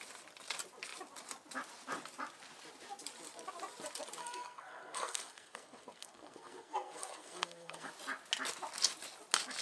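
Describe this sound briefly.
Chickens clucking now and then over frequent short, sharp crackles and clicks.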